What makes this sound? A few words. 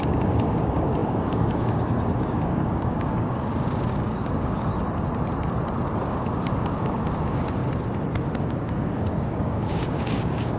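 cat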